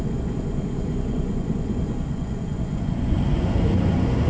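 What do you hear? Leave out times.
MAN NG 313 articulated bus's diesel engine and ZF gearbox running.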